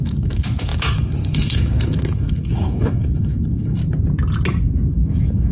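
A few sharp metallic clicks and crackles of a hand tool being handled at the motorcycle's oil filter, a cluster about half a second in and one more near the end, over a steady low hum.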